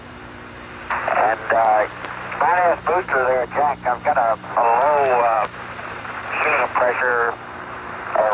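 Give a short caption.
An open radio communications loop hissing steadily with a low electrical hum, cut off above the treble.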